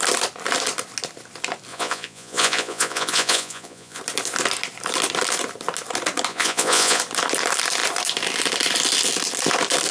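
Plastic cotton candy bag crinkling as it is handled and tugged at, trying to get it open. Irregular crackles, sparse at first with a brief lull, then denser and louder in the second half.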